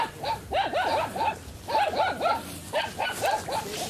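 An animal calling in quick runs of short calls that fall in pitch, several a second, with brief pauses between the runs.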